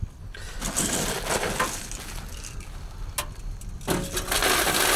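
Wood pellets poured from a scoop into the sheet-metal hopper of a GreenStove Hori3 pellet stove: a gritty rattling stream with scattered clicks, growing louder about four seconds in.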